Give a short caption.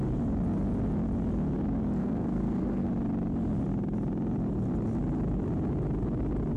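Yamaha RX-King 135 cc two-stroke single revving loudly through an aftermarket exhaust.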